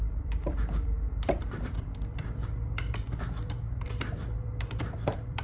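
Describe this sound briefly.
A wrench on the clutch bolt of a 1971 Skiroule RT500's stiff, rust-bound engine, making scattered metal clicks and scrapes as the crank is worked back and forth to free it after lubricant has gone down the cylinder.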